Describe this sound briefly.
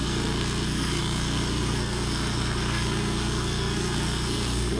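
Engine of a drain jetting machine running steadily.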